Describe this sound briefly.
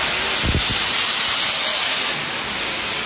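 Steam locomotive hissing as steam escapes.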